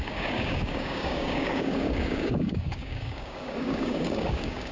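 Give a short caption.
Mountain bike rolling fast downhill on a loose gravel trail: tyres crunching over gravel and the bike rattling over bumps, with wind rushing over the camera microphone. Several sharp knocks come from hard hits along the way.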